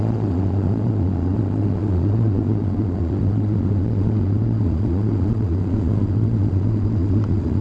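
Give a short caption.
Cabin noise of a Dash 8 Q400 turboprop at high power during takeoff and climb: a deep, steady propeller hum over a dense engine rumble.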